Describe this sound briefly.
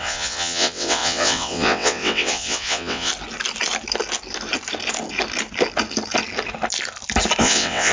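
Close-miked chewing of kimchi: wet crunching with mouth clicks and smacks in an uneven run.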